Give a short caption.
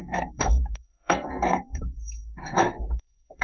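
Irregular knocks, taps and clanks of metal parts being handled and struck, with short quiet gaps.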